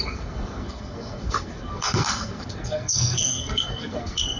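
Short, high-pitched basketball sneaker squeaks on the court surface, with one basketball bounce about two seconds in.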